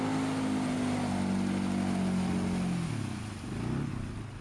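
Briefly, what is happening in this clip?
2009 Arctic Cat 550 H1 ATV's single-cylinder engine revving hard in about five long bursts, the revs falling away and climbing again between them, as the quad churns its tyres through deep mud while stuck.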